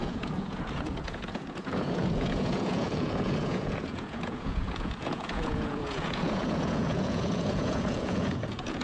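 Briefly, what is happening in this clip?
Dog sled runners scraping and hissing over packed snow while the team pulls the sled along, heard as a steady, noisy rush with wind buffeting the microphone.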